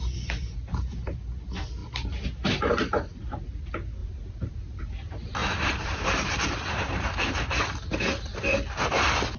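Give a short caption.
Hand screwdriver driving screws through a cast-iron coat hook into a wooden board.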